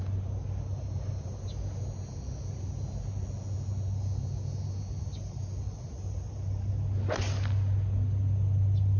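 A 7-iron strikes a golf ball off the tee: one sharp click about seven seconds in, the loudest sound, over a steady low hum and a faint high hiss.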